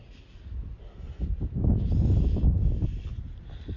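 Wind buffeting the phone's microphone: a low rumble that swells to its loudest about halfway through, then eases off.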